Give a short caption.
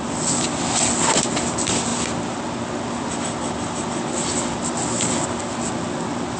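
Coloured pencil scratching on a colouring-book page in short back-and-forth strokes.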